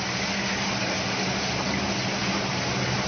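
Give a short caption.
Hydromassage bathtub's 700-watt circulation pump running with a steady hum while its jets churn and bubble the water in the filled tub, on its first test run.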